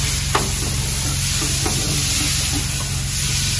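Steady hiss over a low hum, with one sharp click under half a second in.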